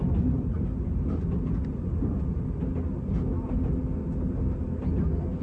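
Enoden electric train running on the line, heard from inside the front car: a steady rumble of wheels and running gear with scattered clicks from the track.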